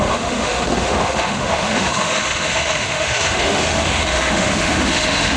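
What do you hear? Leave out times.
Airbus H130 helicopter hovering low just after lift-off and moving off: a steady, loud turbine and rotor noise.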